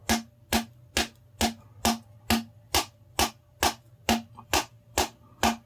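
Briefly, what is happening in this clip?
A fishing rod handle being struck over and over to seat a part onto it.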